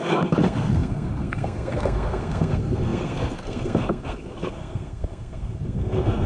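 Wind buffeting an action camera's microphone, mixed with knocks and rubbing as the camera is handled aboard a plastic kayak. The loudest knock comes about half a second in.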